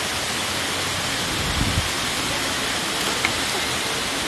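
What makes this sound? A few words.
wind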